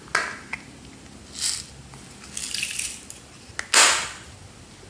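Hard plastic toy container being handled and opened: a sharp click, a lighter click, scraping rustles of plastic parts, then a loud sharp snap about four seconds in.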